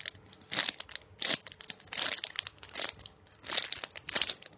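A paper squishy in a clear plastic bag being squeezed and handled: short bursts of plastic and paper crinkling, about two a second, uneven in spacing.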